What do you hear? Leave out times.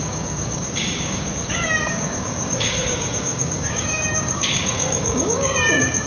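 A domestic cat meowing several times, its calls rising and falling in pitch.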